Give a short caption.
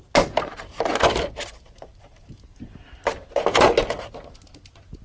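A stiff white cover sheet lying over a power amplifier's boards being lifted and bent back by hand, rustling and crackling in several bursts, with a few sharp knocks.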